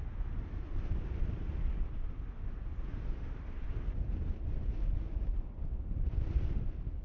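Wind buffeting the microphone over the steady low rumble of an Airbus A330-200F freighter's jet engines at taxi power.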